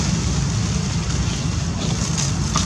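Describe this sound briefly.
Steady outdoor background noise: a low rumble with a high hiss, broken by scattered light clicks and crackles.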